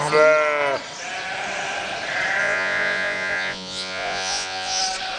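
Sheep bleating: one loud, wavering bleat about half a second in, followed by several longer, higher bleats overlapping.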